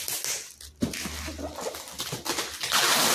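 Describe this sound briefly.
Plastic bag wrapped around a cardboard box crinkling and rustling in several bursts as the box is handled and taped up with packing tape.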